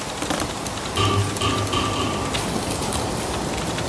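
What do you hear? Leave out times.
Soft patter of a snow leopard's paws on bark-chip ground as it walks, over a faint hiss.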